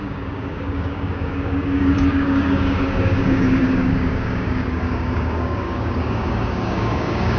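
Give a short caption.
Road traffic.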